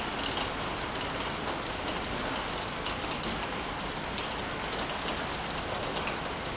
Vila de Gràcia, Barcelona, Spain - Rain 02
Rain recorded from window.
2 September 2015, ~10:00